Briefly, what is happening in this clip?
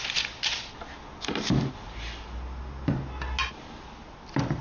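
Glass seasoning bottles and a wooden tray being set down on a stone counter: a string of separate knocks and clunks.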